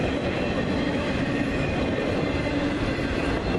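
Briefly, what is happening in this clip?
Intermodal freight train's cars rolling past close by, carrying trailers and double-stacked containers: steady noise of steel wheels running on the rails, at an even level throughout.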